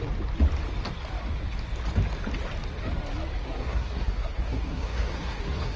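Wind buffeting the microphone as a steady low rumble, under the faint chatter of distant voices, with two low thumps about a half and two seconds in.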